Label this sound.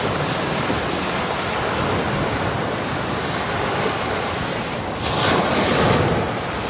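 ocean waves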